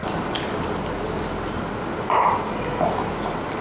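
A wooden spoon stirring tender boiled cow foot in its stock in a pot, over a steady low hiss, with one sharp knock about two seconds in.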